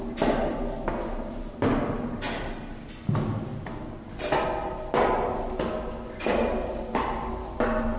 Montreal: Tour de l'Horloge - Tour de l'Horloge
equipment used: Edirol R-09
Tour de l'Horloge clock tower and ascending stairs
6 June 2008